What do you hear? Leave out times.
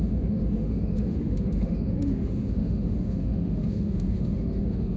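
Cabin noise of an Airbus A320 rolling out on a wet runway just after touchdown, ground spoilers up: a steady, loud low rumble of engines and wheels, with a faint steady hum above it.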